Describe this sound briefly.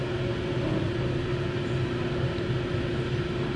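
A steady low mechanical hum with a couple of held tones, running evenly without a break.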